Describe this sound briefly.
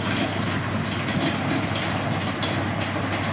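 Heavy road-construction machinery at work.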